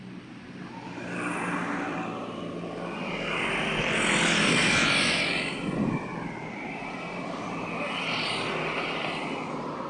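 Road vehicles passing on a wet road: engine hum and tyre hiss swell to a loud peak about halfway, then a second, smaller swell near the end.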